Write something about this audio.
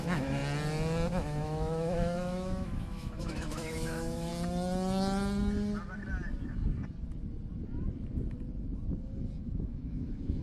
Soundscapes > Other
Supermoto Polish Championship - May 2025 - vol.11 - Racing Circuit "Slomczyn"
Recorded on TASCAM - DR-05X; Field recording on the Slomczyn racetrack near Warsaw, PL; Supermoto Championship. I got closed for this recording, near the racetrack entrance to take the sound in, you can hear it moving right to left.
racetrack, motocross, engine, supermoto, tor, warszawa, moto, race, motorcycle, motor, motorbike, smolczyn